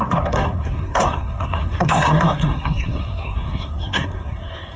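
Several short, sharp clicks and knocks, about a second apart, over a steady low rumble.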